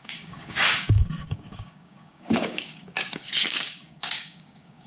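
Handling noises: a short scrape, a knock, then several sharp metallic clicks and brief scrapes as a steel woodturning gouge and a tape measure are picked up and laid against each other on the lathe bed.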